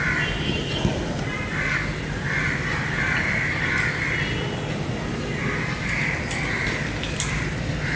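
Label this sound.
crow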